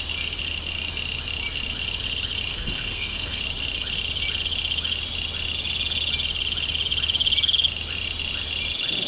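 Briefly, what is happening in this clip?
Crickets chirping in a steady night chorus, with regular repeating chirps.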